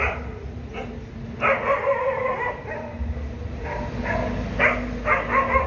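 Dogs barking and yelping in short runs: a couple of quick barks at the start, a longer run about two seconds in, and another cluster near the end.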